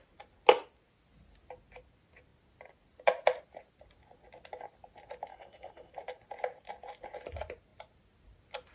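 Plastic clicks and knocks as the wiring-box cover of a tado° smart thermostat backplate is pressed shut. This is followed by a run of small rapid ticks as a small screwdriver turns the cover's screw into the plastic.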